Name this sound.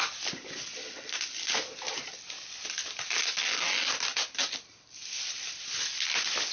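plastic packaging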